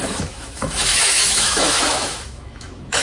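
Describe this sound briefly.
Cardboard packaging being handled during unboxing: rustling and scraping of cardboard, with a few knocks and thumps as parts are lifted out.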